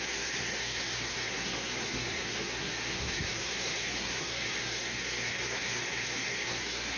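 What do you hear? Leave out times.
Dyson Supersonic hair dryer running steadily, blowing air through the hair.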